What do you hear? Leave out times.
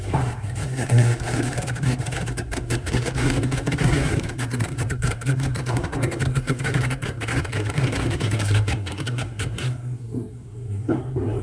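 Fingers scraping and raking soft frost off the inside walls of a freezer.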